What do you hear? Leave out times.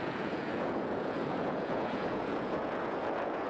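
Steady rushing noise of wind and choppy sea water, even throughout with no distinct events.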